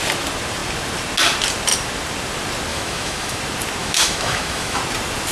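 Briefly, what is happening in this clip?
Irregular sharp clicks and taps of small plastic parts being handled and worked loose as the holders around the LCD panel of a Garmin GPSMAP 498 GPS unit are taken off.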